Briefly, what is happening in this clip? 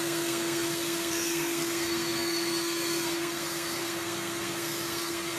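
Dremel 3000 rotary tool running with a sanding drum, a steady whine over the hiss of the drum rubbing against tupelo wood as it rough-shapes a carved bird's head and beak.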